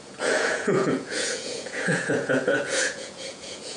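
A man chuckling and sniffing in through his nose over a glass of IPA. A run of short breathy laughs and sniffs starts about half a second in.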